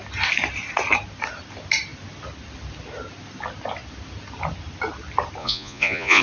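Someone handling and drinking from a plastic juice bottle: faint scattered clicks and soft sounds, with a few louder short sounds near the end.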